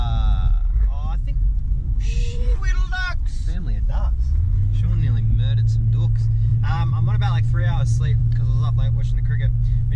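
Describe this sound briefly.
Car engine and road noise heard from inside the cabin while driving: a constant low rumble.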